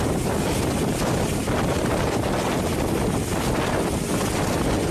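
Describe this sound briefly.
Steady rush of wind on the microphone over the running noise of a moving passenger train, its coaches rolling along the track.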